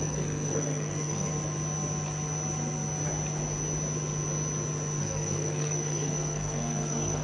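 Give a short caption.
Steady electrical hum with a faint, thin high-pitched whine above it, over quiet background noise.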